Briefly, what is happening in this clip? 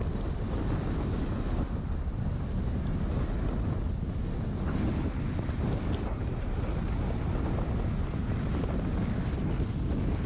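Steady, loud wind rush buffeting the microphone of a camera on a motorcycle riding at road speed.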